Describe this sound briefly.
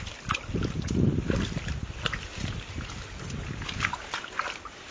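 Hands sloshing and splashing in shallow muddy water, groping through the mud for fish in irregular bursts.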